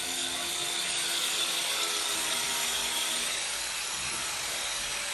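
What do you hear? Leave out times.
An electric power tool running steadily under load.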